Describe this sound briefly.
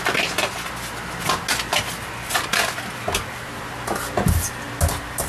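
Tarot deck being shuffled by hand: irregular sharp card clicks and flicks.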